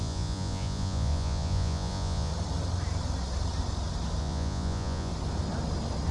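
Wind buffeting the microphone with a steady low rumble, over a steady high-pitched drone of cicadas and a few faint bird chirps.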